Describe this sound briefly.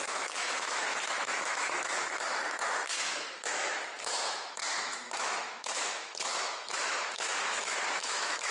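Audience applauding.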